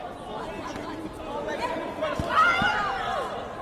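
Indistinct chatter of several voices in a busy hall. A louder voice with sliding pitch stands out a little after two seconds in, along with a couple of dull thuds.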